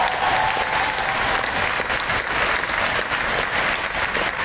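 Audience applauding steadily, with a whoop from one voice at the start.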